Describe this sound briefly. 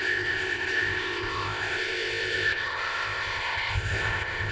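Mini sprint car engine running hard, heard from the cockpit.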